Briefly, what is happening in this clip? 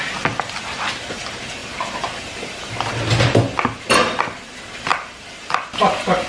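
Chef's knife chopping spring onions on a wooden cutting board.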